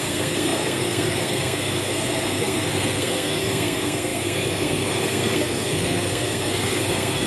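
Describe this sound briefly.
Steady, unchanging drone of running factory machinery, with a constant hum and a high hiss and no distinct knocks or strokes.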